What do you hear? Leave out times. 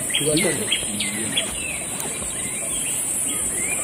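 A steady high insect drone over hillside forest.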